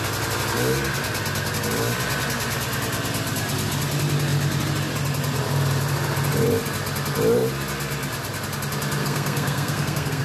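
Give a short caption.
Yamaha Enticer 250 snowmobile's air-cooled single-cylinder two-stroke engine running steadily just after a pull start.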